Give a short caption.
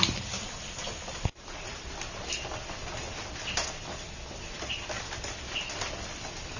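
Hands patting and pressing finger-millet bhakri dough flat on a flour-dusted steel plate: soft, irregular pats with light clicks, and a louder bump just before a brief dropout.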